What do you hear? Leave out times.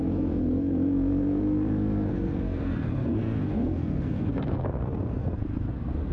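Husqvarna FC 450's 450 cc single-cylinder four-stroke motocross engine running hard under throttle, its revs falling and rising several times as the rider rolls off and gets back on the gas.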